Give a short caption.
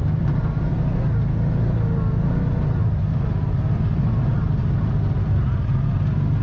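Kawasaki Teryx side-by-side's V-twin engine running steadily under load as it crawls a rocky trail, picked up close by a hood-mounted camera.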